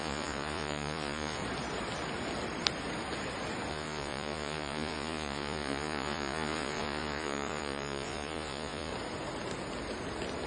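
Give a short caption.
Muddy floodwater rushing across a street in a steady, even roar of flowing water.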